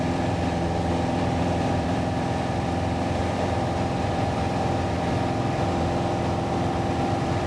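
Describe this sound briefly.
Piper PA-28-161 Warrior's four-cylinder Lycoming engine and propeller droning steadily in flight, heard from inside the cockpit.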